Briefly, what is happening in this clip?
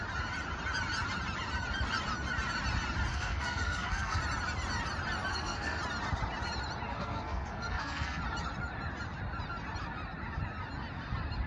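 A large flock of geese calling in flight.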